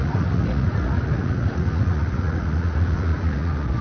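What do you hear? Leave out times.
Downtown street traffic running.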